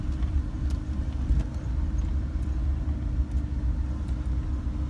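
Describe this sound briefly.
A car running along a wet road, heard from inside the cabin: a steady low engine and tyre rumble with a few light ticks and rattles.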